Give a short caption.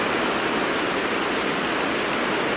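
Shallow mountain river running over a gravel bed: a steady, unbroken rushing of water.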